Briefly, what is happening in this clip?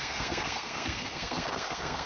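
Wind buffeting the microphone over small waves washing onto a sandy shore.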